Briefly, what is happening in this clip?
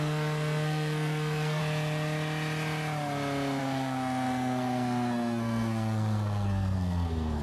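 BMW E30's engine revving hard and held high during a burnout, with the rear tyres spinning and hissing on the pavement.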